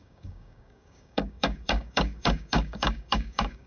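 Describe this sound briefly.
Hammer driving nails into the wooden roof boards of a chicken coop.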